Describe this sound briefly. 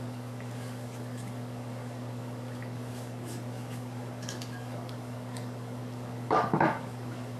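A graphics card fitted with a full-cover copper water block is set down on a table.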